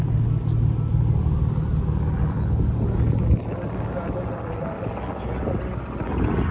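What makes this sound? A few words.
boat engine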